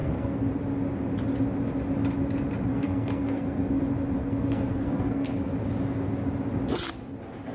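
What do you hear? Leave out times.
Steady mechanical hum from the stud welding equipment on a steel deck, with scattered light clicks.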